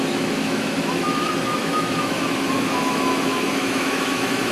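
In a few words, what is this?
CNC mill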